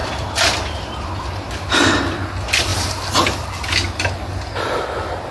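Bamboo stalks knocking and creaking as a man climbs a bamboo clump: a handful of short, sharp knocks at irregular intervals, with a longer rustle about one and a half seconds in.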